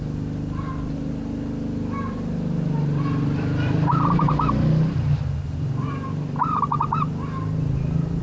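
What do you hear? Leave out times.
Zebra dove (perkutut) cooing.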